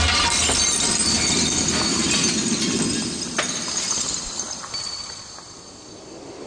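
A sudden loud crash of breaking glass about a third of half a second in, followed by shards clinking and the noise dying away over several seconds.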